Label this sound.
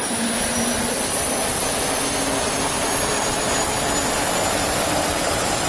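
gas turbine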